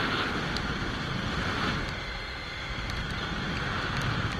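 Riding noise from a Kawasaki Ninja 300 on the move: wind rushing over the microphone with the bike's parallel-twin engine running underneath, easing briefly about two seconds in.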